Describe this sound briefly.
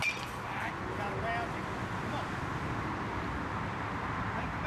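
Steady outdoor background noise with faint voices, broken by a few brief sharp clicks.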